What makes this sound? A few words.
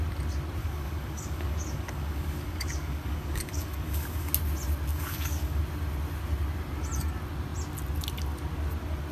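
crockery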